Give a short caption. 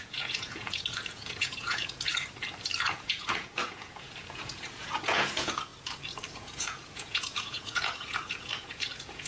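Close-miked wet mouth sounds of someone sucking and smacking on a piece of hard candy cane: irregular clicks and smacks throughout.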